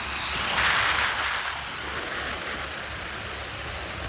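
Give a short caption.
KTM Duke 200 single-cylinder motorcycle riding at road speed: the engine's low steady running under heavy wind rush.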